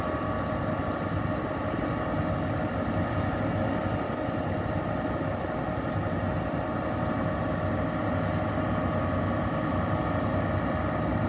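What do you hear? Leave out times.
Putzmeister 42-metre truck-mounted concrete boom pump running steadily while its boom is worked, its truck engine driving the hydraulics, with a steady whine over the engine. The boom is being tried out right after its cylinders no. 1 and 4 were repaired and refitted.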